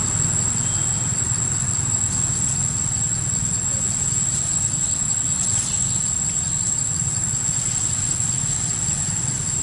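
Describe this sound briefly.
Steady high-pitched insect drone that never lets up, over a low rumble.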